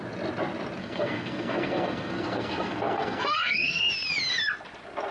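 Plastic toy push vacuum rolling and rattling over a concrete sidewalk. About three and a half seconds in, a toddler gives one high squeal that rises and then falls.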